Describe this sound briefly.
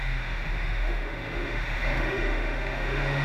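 Mazda MX-5 NB's 1.6-litre four-cylinder engine driven hard on an autoslalom run: the revs climb and fall again and again as the car accelerates, lifts off and changes gear between cones.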